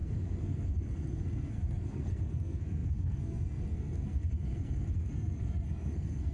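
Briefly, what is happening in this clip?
Jet airliner cabin noise heard from a window seat as the plane rolls along the runway: a loud, steady low rumble of engines and wheels, with a faint steady hum above it.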